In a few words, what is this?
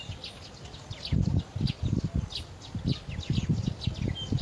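bird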